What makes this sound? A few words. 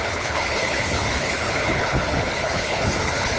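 freight train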